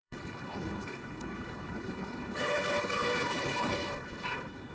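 Engine and road noise inside a moving bus, with a bus horn blowing one long steady blast of about two seconds midway through.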